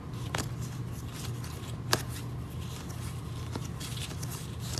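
Tarot cards handled and moved from hand to hand, faintly, with a few short clicks of card against card, the sharpest about two seconds in, over a low steady room hum.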